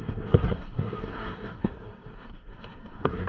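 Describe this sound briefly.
Handling noise from hauling in a wet magnet-fishing rope through rubber-gloved hands, with irregular sharp knocks, scrapes and crackles throughout.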